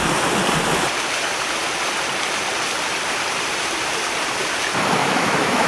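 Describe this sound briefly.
River water rushing and flowing over stones: a steady rush that jumps in level and tone several times.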